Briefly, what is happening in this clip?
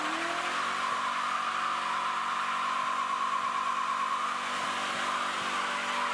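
Chevy LM7 5.3-litre V8 in a 1992 Nissan 240SX revving up for a burnout.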